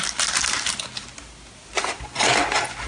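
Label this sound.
plastic wrap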